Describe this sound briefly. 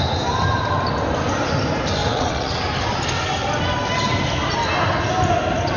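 Basketball game in a large echoing gym: a ball bouncing on the hardwood floor, players' shoes squeaking briefly, and players and onlookers calling out over the play.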